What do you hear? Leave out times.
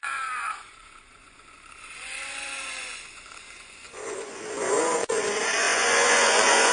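Snowmobile engines revving.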